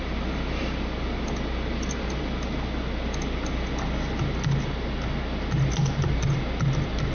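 Computer keyboard typing: a few scattered keystrokes at first, then a quicker run of keys from about halfway.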